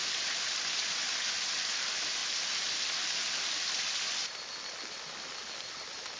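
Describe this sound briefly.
Heavy summer thunderstorm rain pouring down, a dense steady hiss.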